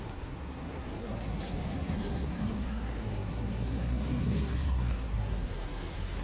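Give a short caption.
City traffic on a rain-soaked street.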